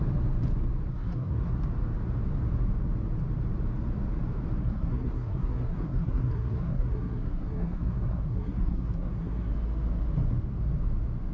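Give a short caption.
Maruti Suzuki Swift Dzire driving on the road: a steady low rumble of engine and tyre noise.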